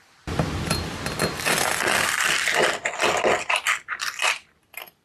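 Chef's knife sawing through a slice of toasted whole-wheat bread on a wooden board. The crust crunches densely for about three seconds, then gives a few separate crunches, stopping about four and a half seconds in.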